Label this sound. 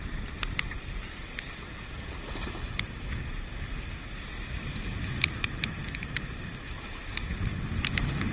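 wind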